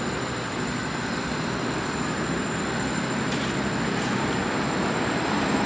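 Steady rushing background noise that slowly grows louder, with a thin, high, steady whine and a few faint clicks.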